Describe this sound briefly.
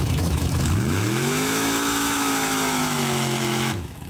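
Street-race car engines running loud and steady.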